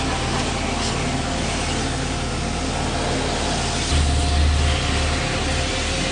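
Pressure washer running, its motor humming steadily while the water jet hisses against the underside of the hood and the engine bay, with a louder low rumble for about a second partway through. The worker finds the spray not strong enough for the hardened mud.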